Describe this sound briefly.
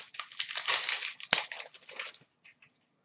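Trading cards and a pack wrapper being handled.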